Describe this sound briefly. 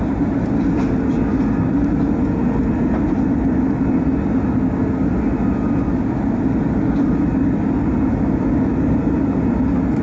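Cabin noise of an Airbus A320neo with geared turbofan engines on final approach: a steady rush of engine and air.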